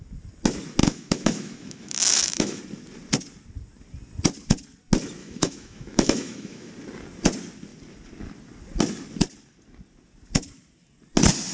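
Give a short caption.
Aerial fireworks launching and bursting at close range: many sharp bangs in irregular clusters, with a few longer hissing stretches between them.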